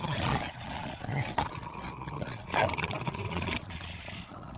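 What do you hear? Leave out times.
Two English bulldogs growling as they play-tug a large ball, with frequent knocks and scuffs from the ball.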